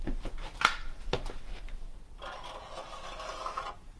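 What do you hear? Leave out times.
Steel finishing trowel scraping and clinking on the floor as it spreads and feathers wet self-levelling concrete along the base of the wall: a run of short strokes.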